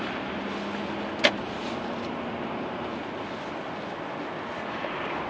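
Car driving along a road, steady tyre and road noise heard from inside the car, with one sharp click about one and a half seconds in.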